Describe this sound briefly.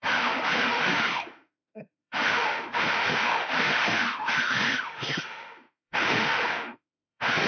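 Countertop blender puréeing tomatoes, its motor switched on and off in a run of short pulses and longer bursts.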